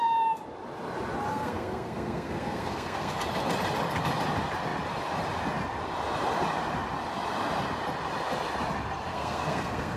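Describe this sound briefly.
An FS class E652 electric locomotive sounds two short horn blasts, the loudest sounds here.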